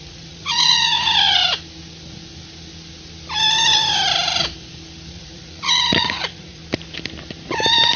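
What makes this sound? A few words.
parrot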